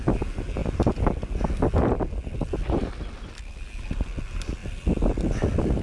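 Mountain bike descending rough dirt singletrack at speed: tyres rumbling over the ground and the bike rattling and knocking irregularly over bumps, with wind buffeting the chest-mounted camera's microphone.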